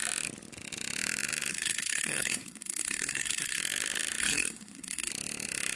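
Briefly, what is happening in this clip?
Graver cutting scrollwork into a sterling silver ring.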